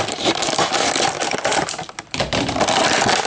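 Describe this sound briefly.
Toy packaging being opened by hand: rapid, irregular crinkling and clicking of plastic and cardboard.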